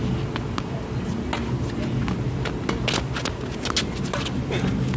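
Tennis rally on a hard court: sharp pops of racket strings striking the ball and the ball bouncing, several times about a second or so apart, with light footsteps on the court. A low steady hum runs underneath.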